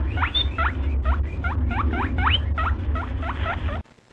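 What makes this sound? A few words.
background soundtrack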